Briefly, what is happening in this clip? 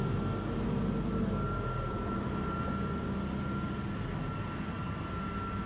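Farm loader's diesel engine running steadily while its hydraulics work a silage grab bucket.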